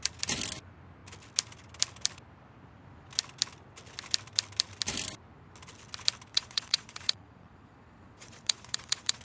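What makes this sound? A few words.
typewriter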